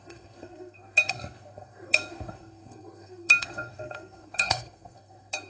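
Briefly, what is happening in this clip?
A metal utensil tossing chopped salad vegetables in a glass bowl, clinking against the glass.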